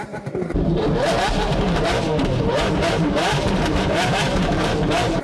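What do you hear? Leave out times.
Lamborghini Aventador SV's V12 idling.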